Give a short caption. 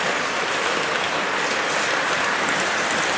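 Model railway freight wagons loaded with logs rolling steadily past on the track: an even, rain-like hiss of many small wheels on rail, with faint fine clicks.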